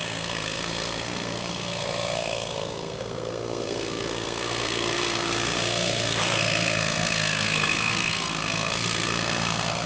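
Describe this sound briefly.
Small off-road engines running: a dirt bike and a buggy riding around, a continuous engine drone that holds mostly steady with small shifts in pitch.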